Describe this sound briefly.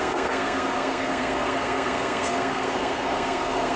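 EMD GP38 diesel-electric locomotive with its 16-cylinder two-stroke engine running at a low, steady hum.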